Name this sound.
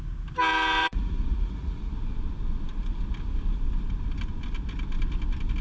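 train horn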